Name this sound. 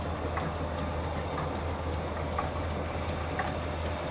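stationary engine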